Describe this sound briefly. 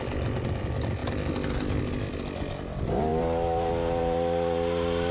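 Two-stroke engine of an Echo PAS-280 power head with a pole saw attachment, running steadily.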